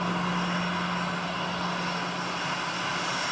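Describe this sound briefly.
Bombardier Global 6000 business jet's Rolls-Royce BR710 turbofans at taxi power, a steady high whine over a rushing hiss.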